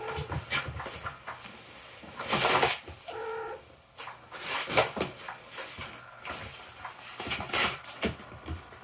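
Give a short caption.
Kittens playing.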